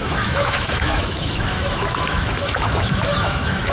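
A hooked fish splashing and thrashing at the water's surface, heard as scattered short splashes and clicks over a steady outdoor background, loudest about half a second in and again near the end.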